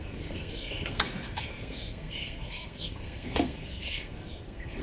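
Small birds chirping faintly, with short high chirps repeating one after another and a few light clicks among them.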